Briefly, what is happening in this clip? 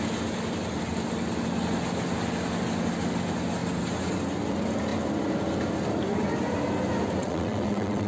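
Heavy diesel machinery running steadily: the engines of a Hino 500 concrete mixer truck and a Sany SR 150C piling rig, while concrete is discharged down a tremie pipe.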